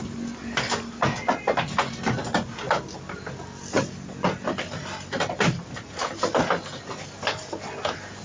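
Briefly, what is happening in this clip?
Goats feeding on leafy branches on a bamboo-slat floor: irregular sharp clicks and knocks.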